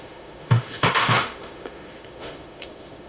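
Die-cutting plates and a die being handled and set down: a few sharp clattering knocks about half a second in, then a couple of faint clicks.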